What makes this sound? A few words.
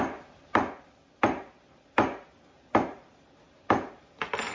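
knife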